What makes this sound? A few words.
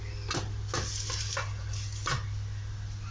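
tongs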